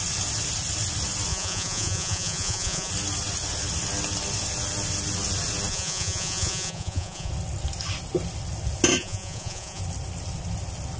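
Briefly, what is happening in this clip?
Shrimp sizzling in a pan of bubbling liquid: a steady hiss that drops quieter in two steps.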